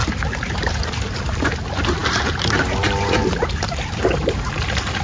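Ducks and geese splashing and dabbling in shallow water, with many small clicks and a short bird call about three seconds in.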